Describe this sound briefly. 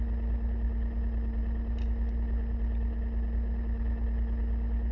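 Electric motor of a diver propulsion vehicle (underwater scooter), heard underwater, whining at a steady pitch over a heavy low rush of water.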